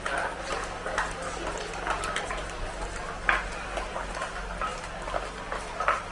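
Busy pedestrian shopping street: faint voices of passers-by, with scattered footsteps and light clicks and taps over a low steady hum.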